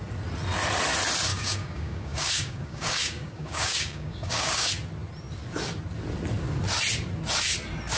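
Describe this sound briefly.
Stiff-bristled hand brush scrubbing a wet, muddy artificial-grass rug.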